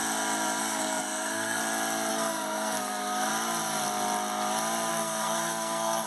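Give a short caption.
Einhell GE-BC 43 AS petrol brush cutter's two-stroke engine running at high revs while its nylon line cuts grass.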